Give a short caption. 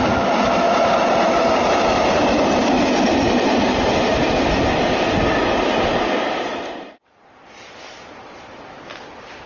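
Freight train of white silo wagons passing close at speed.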